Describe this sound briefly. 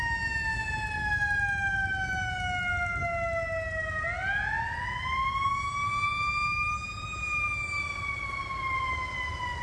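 Emergency vehicle siren in a slow wail.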